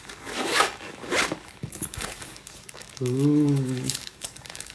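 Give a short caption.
Rustling and scraping as a faux-leather makeup-brush belt pouch is unclipped and opened.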